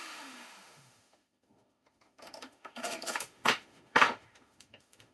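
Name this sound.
router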